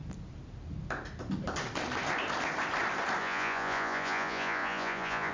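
Audience applauding, many hands clapping together, starting about a second in.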